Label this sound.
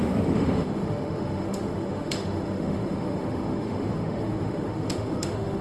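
hammer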